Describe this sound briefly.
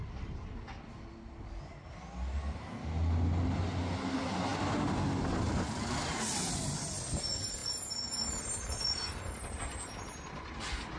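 Side-loading garbage truck's diesel engine running at idle while its lifting arm handles a wheelie bin.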